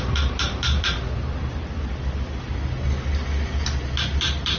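Light hammer taps, metal on metal, on the shaft and bearing of a ceiling-fan stator held in a vise, working the worn bearing loose. Five quick ringing taps in the first second, a pause of about three seconds, then another quick run of taps near the end, over a low steady hum.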